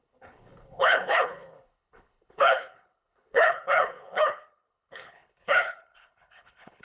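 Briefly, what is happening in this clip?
A dog barking over and over, in quick volleys of several barks with short pauses between them.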